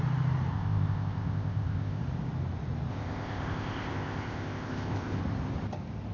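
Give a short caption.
Low, steady engine note of a slow-moving car.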